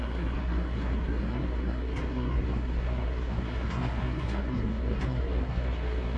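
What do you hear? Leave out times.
Chainsaw idling steadily.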